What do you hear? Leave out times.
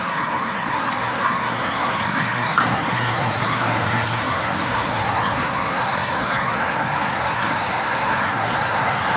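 Steady outdoor background hiss with a constant thin high-pitched whine, scattered faint short chirps, and a few sharp clicks.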